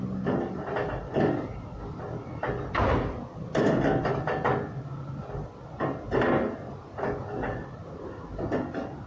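Scattered knocks, bumps and clicks of handling in a room, like a door or drawer being moved out of sight, the loudest about two and a half, three and a half and six and a half seconds in.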